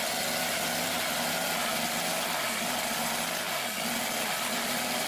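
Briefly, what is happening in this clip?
Evolution 7-cylinder four-stroke radial glow engine on a giant-scale model warplane, running steadily with its propeller spinning.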